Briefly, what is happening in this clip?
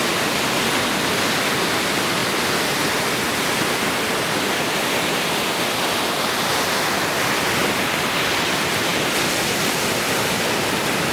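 Ocean surf breaking along the beach: a steady, loud rushing roar.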